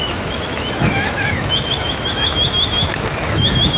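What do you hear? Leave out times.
Noisy miner calling: four runs of quick, high repeated notes, the later runs shorter, over steady rain.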